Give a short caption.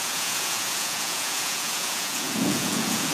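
Heavy rain teeming down steadily in a thunderstorm.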